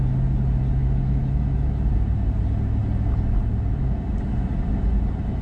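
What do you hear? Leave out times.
A car driving, with steady engine and road rumble; the low engine note shifts in pitch a few times.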